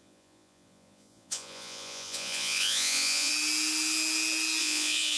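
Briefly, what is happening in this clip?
A Dremel 3000 rotary tool drills into the edge of a plywood board.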